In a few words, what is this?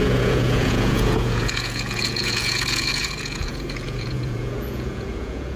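pouring liquid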